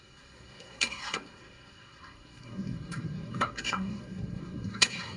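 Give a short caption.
Spatula stirring chicken adobo in a shallow frying pan, with irregular sharp scrapes and knocks against the pan over a low rumbling noise that comes and goes.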